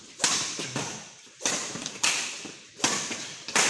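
Badminton rally: rackets striking a shuttlecock about five times, each a sharp smack that trails off in the hall's echo.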